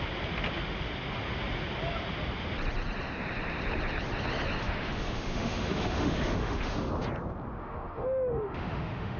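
Loud, steady rush of whitewater pouring through rapids and over small drops, picked up close by action cameras, changing abruptly several times as the shots cut. A brief pitched call sounds near the end.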